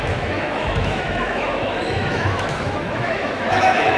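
A futsal ball thudding on a gymnasium's hardwood floor several times, under voices and crowd chatter echoing around the hall.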